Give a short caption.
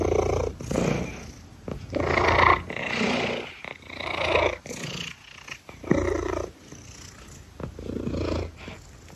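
Domestic long-haired cat purring up close while being stroked.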